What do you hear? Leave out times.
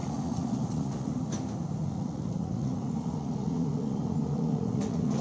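Caterpillar hydraulic excavator's diesel engine running steadily as the machine digs and swings, with a few faint clicks and knocks from the working machine.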